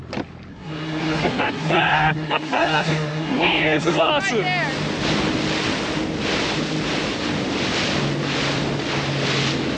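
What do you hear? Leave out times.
Small boat's Evinrude outboard motor running slowly, with water slapping and wind on the microphone.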